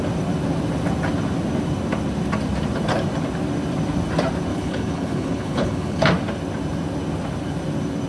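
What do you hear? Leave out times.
JCB 3DX backhoe loader's diesel engine running steadily under load while its backhoe bucket scrapes and drags soil and stones across the road.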